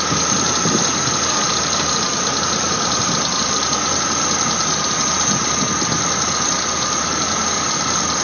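Chevrolet 350 L82 small-block V8 with a Rochester Quadrajet four-barrel carburetor idling steadily after a carburetor tune-up, which the owner judges normal. A steady high whine runs alongside the engine.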